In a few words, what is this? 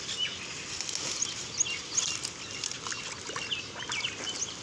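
birds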